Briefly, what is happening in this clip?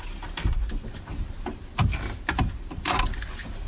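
Irregular knocks, clunks and rustles of a car's driver door being opened and someone moving at it, over a low rumble.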